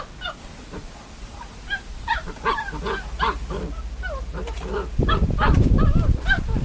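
Basset hound puppies yipping and whining in play, a string of short, high squeaky calls that rise and fall in pitch. A louder low rumbling noise joins in about two-thirds of the way through.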